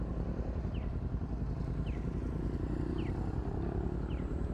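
Kawasaki Ninja 400's parallel-twin engine idling steadily while stopped. A short, high falling chirp repeats about once a second.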